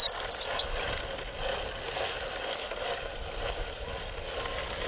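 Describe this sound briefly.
Plastic crawler tracks and blade of a toy Caterpillar bulldozer grinding and scraping through wet sand as it is pushed by hand.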